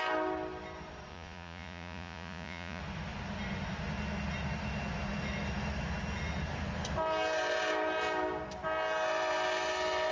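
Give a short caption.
Air horn of a CSX ES44DC diesel locomotive sounding a series of blasts, short and long, for a grade crossing, ending in the long-long-short-long crossing signal.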